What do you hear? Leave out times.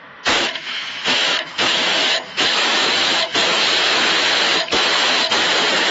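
A 3/8-inch impact wrench hammering loudly, driving a socket on an extension to tighten the nut of a new sway bar link.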